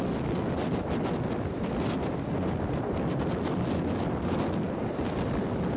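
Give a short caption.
Strong wind buffeting the microphone in a steady rush, with surf breaking on the shore underneath.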